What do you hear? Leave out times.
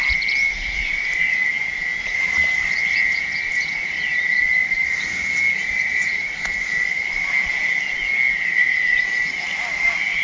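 Frogs calling from the reeds: one continuous high-pitched trill, with three faint clicks along the way.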